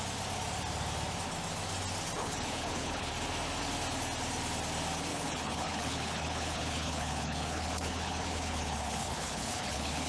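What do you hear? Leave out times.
1964 VW Beetle's air-cooled 1500cc flat-four engine running.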